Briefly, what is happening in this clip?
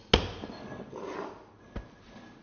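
Cocktail shaker with ice: scattered clinks and knocks.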